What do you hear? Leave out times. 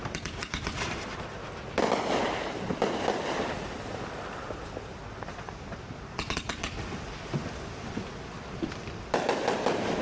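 A 500-gram aerial repeater cake firing its shots.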